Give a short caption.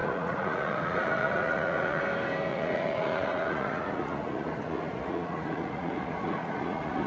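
O gauge model trains running on a layout: a steady rumble of wheels and motors on the track.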